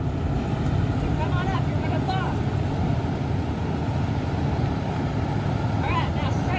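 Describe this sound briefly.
Lexus GX460's V8 engine running low and steady as the SUV crawls slowly over rock ledges, with a few short, faint high chirps scattered over it.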